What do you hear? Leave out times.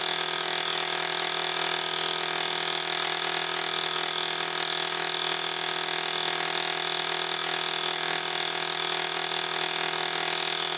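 Benchtop milling machine running steadily while a carbide-insert dovetail cutter takes a partial-depth cut along a cast iron cross slide. It is an even, unchanging whine made of several constant tones over a high hiss.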